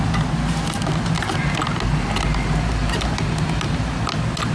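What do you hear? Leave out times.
Irregular clicking of the plastic buttons on a Seiko radio-controlled alarm clock being pressed, over a low steady hum.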